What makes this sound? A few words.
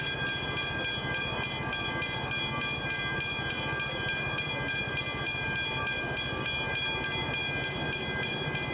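crossing bell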